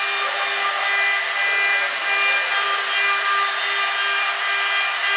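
CNC router spindle with a small end mill cutting a row of slots into a wooden molding strip: a steady high-pitched spindle whine over the hiss of the cut, with a lower tone pulsing about three times a second.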